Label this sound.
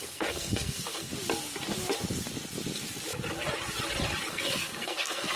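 frying food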